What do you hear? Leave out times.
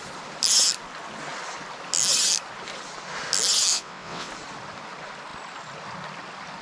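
Small stream running steadily over rocks.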